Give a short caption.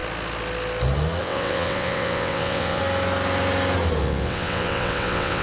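Caterpillar 246C skid steer's diesel engine running, first idling steadily.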